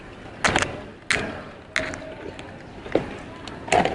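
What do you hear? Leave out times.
Close handling noise: an irregular string of about ten sharp knocks and crinkles, from a plastic bag and the phone being handled right at the microphone.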